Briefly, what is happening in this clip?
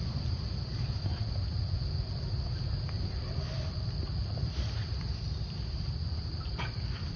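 Steady insect chorus, an even high-pitched trill that holds throughout, over a steady low rumble, with a few faint clicks.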